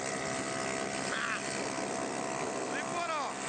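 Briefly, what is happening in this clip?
Yamaha Factor 150's single-cylinder engine running steadily at high revs near top speed, about 133 km/h, with wind rushing over the microphone.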